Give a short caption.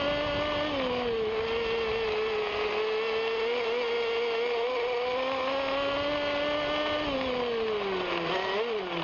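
Small engine of a radio-controlled buggy, heard up close from a camera mounted on the car, revving up and down as it is driven.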